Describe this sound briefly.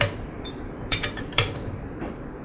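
A metal wrench clinking on the hex back cap of an air compressor's pressure regulator as the cap, spring and piston assembly is tightened back into the regulator body: about ten sharp metallic clicks in irregular clusters.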